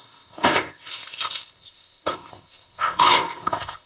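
Water poured into a pan of potato curry and stirred in with a metal slotted spoon. It splashes, and the spoon scrapes and clinks against the pan in several short strokes, the loudest about two and a half seconds in.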